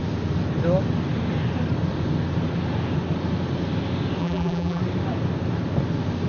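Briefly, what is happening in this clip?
Steady road and engine noise of a car heard from inside the cabin while driving on a wet, slushy road, an even low rumble with tyre hiss that does not change.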